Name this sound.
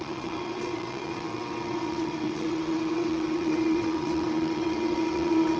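machine hum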